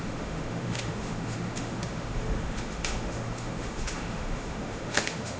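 A deck of tarot cards being shuffled by hand: soft, irregular flicks and taps of cards over a faint steady hum.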